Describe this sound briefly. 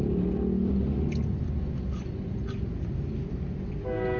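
A steady low rumble.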